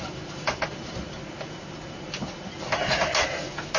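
Sharp clicks and knocks of plastic and metal parts being handled inside an open desktop computer case as a stuck riser card is worked loose. A short scraping rattle about three seconds in ends in the loudest click.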